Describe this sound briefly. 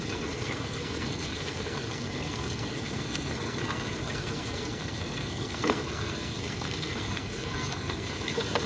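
Water trickling and splashing steadily around a small anchored boat.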